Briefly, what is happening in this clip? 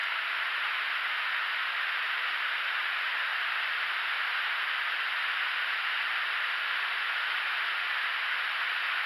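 A waterfall and its creek cascading over rocks.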